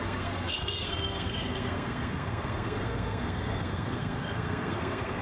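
Loud, steady road traffic from a busy city street, with the engines of passing auto-rickshaws, buses and trucks running together in one continuous noise.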